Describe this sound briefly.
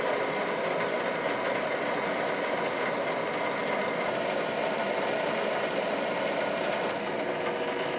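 Drill press motor running steadily while a twist drill is fed slowly down into a bronze bearing bushing, cutting with light feed pressure.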